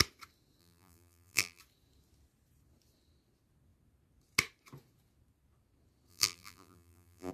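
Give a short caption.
Hand pruning shears snipping through the stems of panicle hydrangea seedlings.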